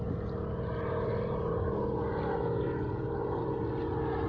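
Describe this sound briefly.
Steady engine drone, its pitch slowly shifting.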